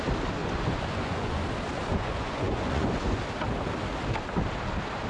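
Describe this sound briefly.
Whitewater rapids rushing continuously and splashing against the bow of a kayak running a class II-III creek, with a few sharper splashes.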